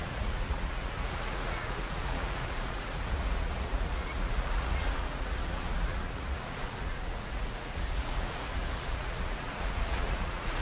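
Small waves breaking and washing up the sand in a steady surf wash, with wind rumbling on the microphone.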